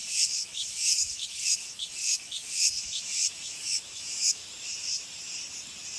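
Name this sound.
insects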